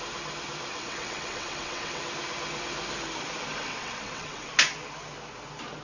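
Stationary edge belt sander running with a steady hum, then slowing down and fading over the last couple of seconds. One brief sharp click about four and a half seconds in.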